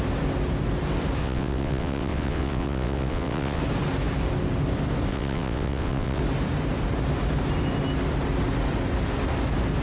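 Steady drone of a harbour ferry's engines, with a rush of wind and water around the boat.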